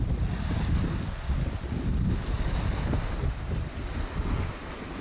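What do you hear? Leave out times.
Wind buffeting the microphone in uneven gusts, over ocean surf washing around rocks.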